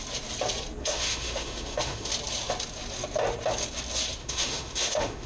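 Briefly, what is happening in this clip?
Kitchen handling noises: irregular light clicks and taps of dishes and utensils being handled.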